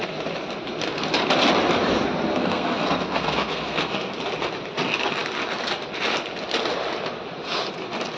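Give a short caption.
Sheet of newspaper crinkling and rustling by hand, with plastic noodle packets crackling, as the packets are wrapped in the paper.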